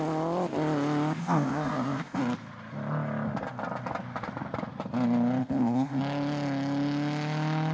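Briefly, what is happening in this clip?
Rally cars on a gravel stage, engines revving hard, the note climbing and dropping again and again as they shift up through the gears.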